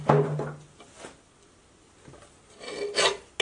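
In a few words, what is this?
file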